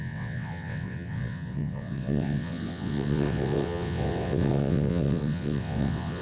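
Motorcycle engine running on the move, with wind rumble on the microphone, growing louder about two and a half seconds in.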